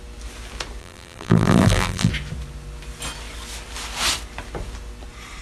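A single heavy knock about one and a half seconds in, with a short low ring after it: a Ryobi corded reciprocating saw being set down on a wooden workbench.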